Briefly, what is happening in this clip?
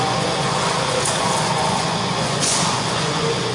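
Steady background hum and hiss with faint pitched tones drifting through, broken by three brief clicks or rustles spread across it.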